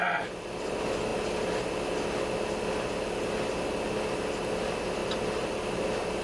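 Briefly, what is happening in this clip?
Steady motor hum from the workshop machinery.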